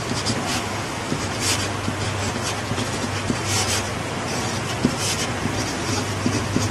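Pen scratching on paper as a row of digits is written, a series of short faint strokes, one for each figure, over a low steady hum.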